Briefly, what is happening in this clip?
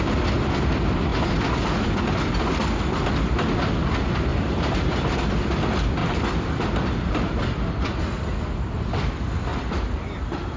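R46 New York subway train coming along an elevated steel line and running past close by: a heavy rumble with wheels clacking over the rail joints.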